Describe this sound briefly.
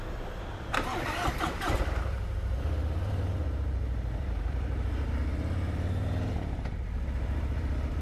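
2017 Harley-Davidson Road Glide Special's Milwaukee-Eight 107 V-twin pulling away from a stop and accelerating.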